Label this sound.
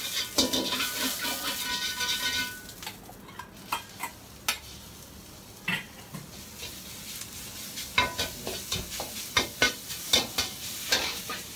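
frying pan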